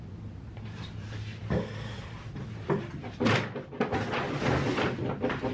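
Knocks, bumps and rustling as a person gets up from a table and moves away, with the loudest bang about three seconds in, followed by a run of quick clattering.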